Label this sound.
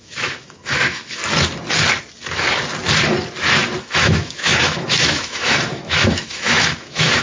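spatula stirring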